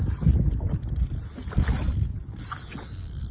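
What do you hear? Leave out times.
Irregular mechanical clicking of a big-game fishing reel under load from a hooked shark, over steady wind and water noise around a small boat.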